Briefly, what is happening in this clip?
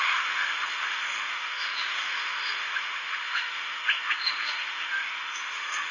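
Birds chirping.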